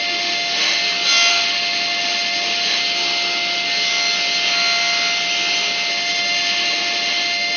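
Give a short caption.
Table saw running with a steady whine while an MDF disc is turned against the spinning blade on a circle-cutting jig, the blade shaving the faceted edge round. The cutting comes and goes in rasping stretches.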